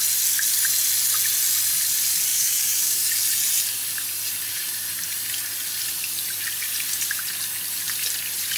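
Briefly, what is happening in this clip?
Water running from a sink tap, with hands and forearms being washed under the stream.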